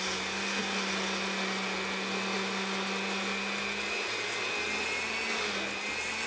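Countertop blender with a glass jar running steadily at full speed, its motor giving a constant whine over the churning of the ingredients. It starts to wind down right at the end.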